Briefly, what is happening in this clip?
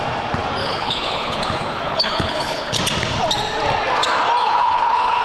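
Basketballs bouncing on a hardwood gym floor, with scattered knocks amid background voices.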